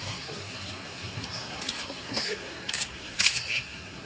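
Camera shutters clicking several times in the second half, a few quick clicks about half a second apart, over low voices in the room.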